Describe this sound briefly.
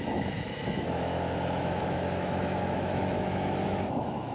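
Wind buffeting the microphone on a moving Honda Navi scooter, with the scooter's small single-cylinder engine humming steadily underneath.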